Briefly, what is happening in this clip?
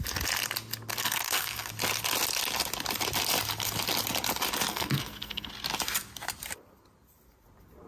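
Thin clear plastic bag crinkling and rustling as it is handled and opened and a small plastic Sonic figure is pulled out.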